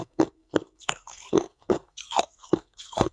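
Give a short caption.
A person biting and chewing hard, clear ice cubes: a rapid, irregular run of sharp cracks and crunches, close to a clip-on microphone.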